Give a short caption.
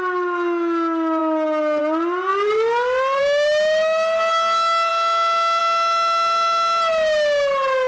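Federal Signal Model 5A fire siren wailing through about three cycles. In each.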